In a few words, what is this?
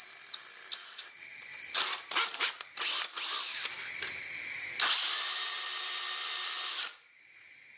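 power tool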